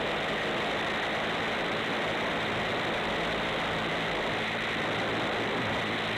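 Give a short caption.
The motor of an RC P-51 model, heard from a camera on the plane.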